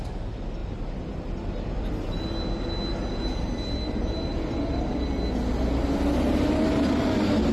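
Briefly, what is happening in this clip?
Hong Kong double-decker electric trams at a stop: a steady low rumble of trams and street traffic.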